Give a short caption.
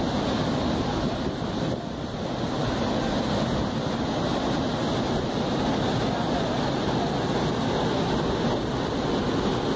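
Water rushing through an opened dam spillway gate.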